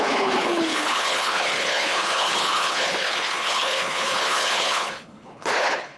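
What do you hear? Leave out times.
Angle grinder with a cut-off disc cutting steel, a loud steady grinding with a motor whine that drops in pitch as it bites.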